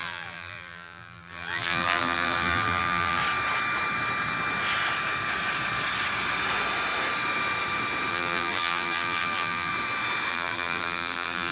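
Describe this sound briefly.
Small high-speed electric tool moving air, blowing or vacuuming dirt out of a sliding gate motor. It gives a steady high whine over a rush of air.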